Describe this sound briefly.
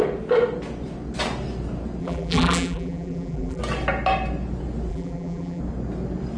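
Scattered metallic clinks and knocks of a hand tool and a Honda K24 engine's timing chain cover as the cover is worked free and lifted off the engine.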